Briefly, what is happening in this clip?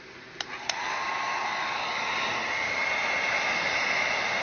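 Wagner heat gun.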